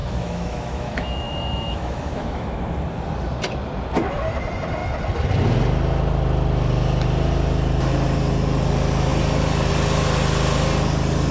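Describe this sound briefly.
Stiga front-deck ride-on mower's engine running as it is driven.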